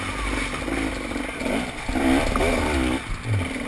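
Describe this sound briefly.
Off-road motorcycle engine running under load, revving up and down as the bike is ridden over a rough, rocky woodland trail, with scattered knocks and clatter from the bike over the ground.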